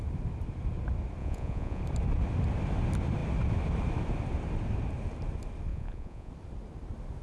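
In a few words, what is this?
wind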